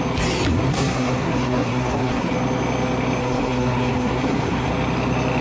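Fishing boat's engine running steadily under way, an even low drone heard from the deck.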